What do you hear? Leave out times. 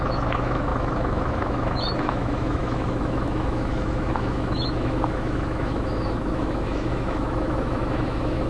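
A steady low mechanical hum of several held tones.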